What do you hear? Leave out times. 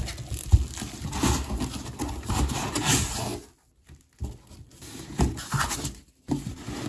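Plastic stretch wrap crinkling and tearing as a cardboard box is unwrapped by hand, in two long spells. These give way to cardboard rustling and a few sharp thuds as the box is opened and handled.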